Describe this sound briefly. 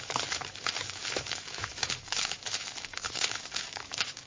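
Blocks of gym chalk (magnesium carbonate) crushed and crumbled by hand: a continuous dry crunching and crackling as the blocks break and powder.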